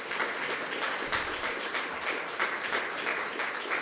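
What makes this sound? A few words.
audience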